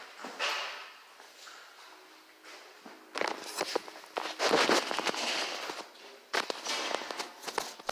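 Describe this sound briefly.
A man's breathy, wordless vocal sounds sliding down in pitch after a dumbbell set. Later comes a run of sharp clicks and knocks as the phone recording is handled and picked up.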